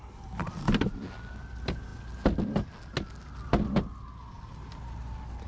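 Electric recliner mechanism on a yacht's bow sun-pad raising the backrest, with a faint tone that slowly falls, rises and falls again, and a handful of sharp knocks.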